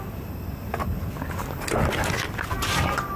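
A domestic cat's short meow just at the start. From about one and a half seconds in come rustling and several knocks, with a faint drawn-out cry under them.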